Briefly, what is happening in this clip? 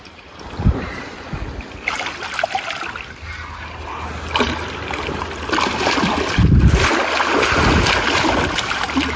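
An angler playing a wels catfish on a heavily bent spinning rod: reel and rod-handling noise, with wind buffeting the microphone in a low rumble that comes and goes and several sharp knocks.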